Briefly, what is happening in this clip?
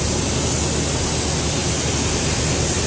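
Air-fed gravity-cup paint spray gun hissing steadily as it sprays black base coat onto a masked bumper.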